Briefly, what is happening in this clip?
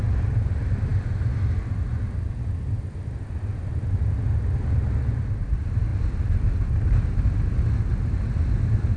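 Wind rushing over the camera microphone of a paraglider in flight: a low rumble that swells and eases with the airflow.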